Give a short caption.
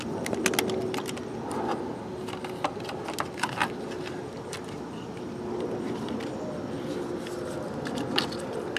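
Vinyl electrical tape being peeled off the roll and wrapped around a wiring harness, with scattered sharp crackles and clicks as the tape pulls free and the wires are handled.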